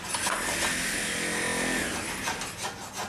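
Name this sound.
hand saw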